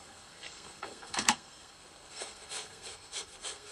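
A single sharp tap about one and a half seconds in, then faint, quick strokes of a paintbrush on watercolour paper, a few a second, as wet paint is softened.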